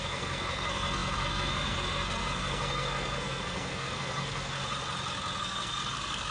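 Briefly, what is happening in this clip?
A 2002 Ford F-350's 7.3 L Power Stroke turbo-diesel V8 idling steadily.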